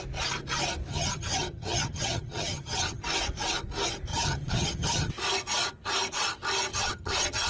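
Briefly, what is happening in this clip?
Angle grinder with a flap disc grinding a forged iron spearhead: a steady, loud hiss.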